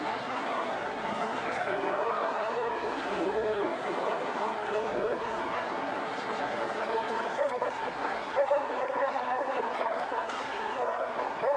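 Dogs barking and whining over the steady murmur of a large indoor crowd, with drawn-out whines from about halfway through.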